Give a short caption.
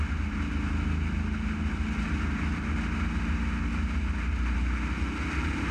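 Race car's engine running hard at speed on track, its pitch shifting as the car goes through the corners, over a heavy, steady low rumble of wind and road noise.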